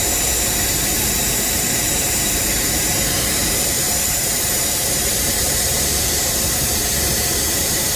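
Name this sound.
torch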